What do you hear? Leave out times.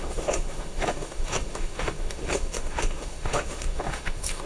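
Close-miked eating sounds: chewing chewy rice cakes in spicy tteokbokki sauce, with a steady stream of small wet mouth clicks and smacks.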